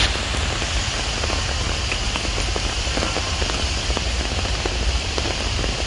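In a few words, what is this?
rain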